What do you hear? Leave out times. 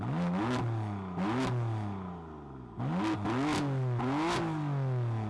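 BMW M4's twin-turbo straight-six on its stock exhaust, revved in about a dozen quick blips, with sharp crackles among them.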